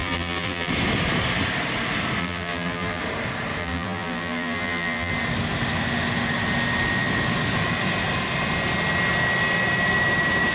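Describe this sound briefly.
Bombardier Challenger 350's twin Honeywell HTF7350 turbofans running as the jet taxis and turns, a steady jet rush with a high whine.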